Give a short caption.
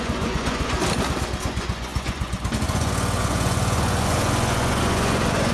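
John Deere L100 riding mower's 17 hp OHV engine, running with its governor removed: it idles with an even, rapid putter.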